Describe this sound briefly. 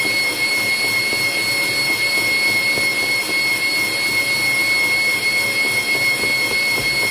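KitchenAid stand mixer's motor running steadily with a high whine, driving its meat-grinder attachment as it pushes sausage meat into a casing.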